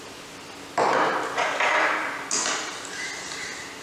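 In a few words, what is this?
spoon and bowl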